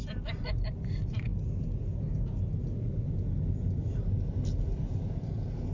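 Steady low rumble of a car heard from inside its cabin, with laughter in the first second or so.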